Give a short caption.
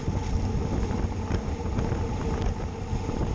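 Wind buffeting the microphone of a camera carried on a racing bicycle at speed, a steady rushing with a faint hum underneath.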